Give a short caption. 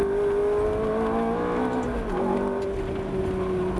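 Ferrari F430's V8 engine driven hard around a track, heard from inside the car.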